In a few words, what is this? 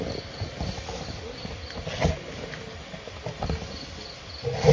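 cricket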